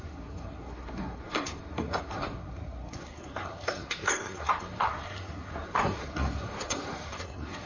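Hotel room door's handle and lock being worked: a run of small metallic clicks and clunks, the sharpest about halfway through and again near the end, over a steady low room hum.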